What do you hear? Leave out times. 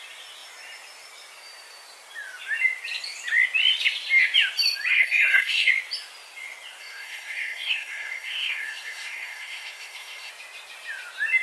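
Small birds chirping and twittering in several bouts of quick, high notes, with lulls between.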